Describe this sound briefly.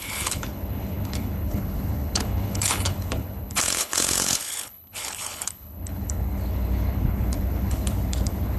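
Cordless Milwaukee impact wrench rattling in several short bursts as it undoes the bolts of a grader's centre shift cylinder mount, with clinks of sockets and loose metal parts between the bursts.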